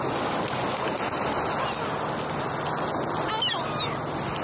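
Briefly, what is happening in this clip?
A flock of gulls calling over one another, a dense overlapping clamour.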